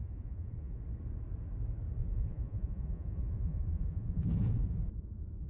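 Car interior road noise while driving: a steady low rumble of tyres and engine. About four seconds in, a brief loud rush of noise stands out above it.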